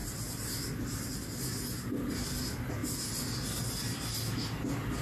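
Marker pen writing on a whiteboard: a run of faint strokes with brief pauses between them.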